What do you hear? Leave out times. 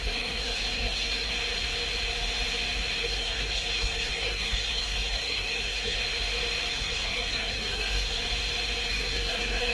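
Motorcycle cruising steadily at speed: heavy wind buffeting on the camera's microphone over a steady engine drone and road noise.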